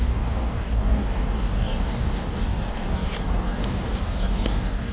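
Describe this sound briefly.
Outdoor city street ambience: a steady low rumble of traffic and open air.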